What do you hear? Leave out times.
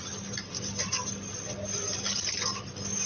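Wood-shaving bedding in a cardboard box rustling and crackling faintly as a hand moves through it and touches the chicks.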